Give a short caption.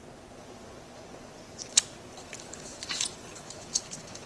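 A person chewing a crunchy mouthful of food loudly with the mouth open.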